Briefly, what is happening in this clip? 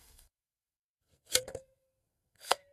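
Empty metal caulking gun worked by hand: the trigger and ratchet plate clack in clusters of sharp clicks, some ending in a short squeak.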